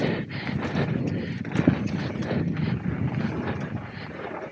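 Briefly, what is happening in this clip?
Mountain bike descending a dirt race trail at speed: tyres on dirt and a frequent clatter and knocking of the bike over bumps.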